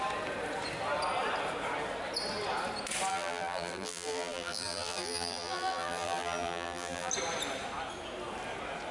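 Players' voices calling and chatting in an echoing indoor sports hall, with a few short squeaks of sneakers on the court floor and a couple of sharp knocks partway through.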